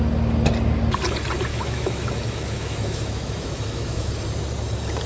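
Water sloshing and trickling in a metal washtub as hands wash and scrub small metal parking-meter parts under water, with a couple of light clinks about a second in.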